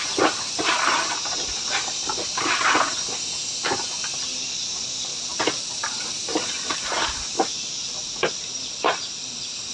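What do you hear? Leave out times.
Scattered light knocks and clicks at irregular intervals.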